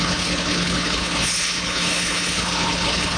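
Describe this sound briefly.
5-axis CNC router milling a block of stacked wooden boards.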